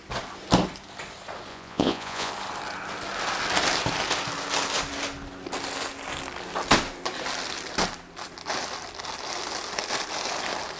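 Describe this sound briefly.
Plastic packaging bags crinkling and rustling as clothing is handled, with scattered sharp crackles.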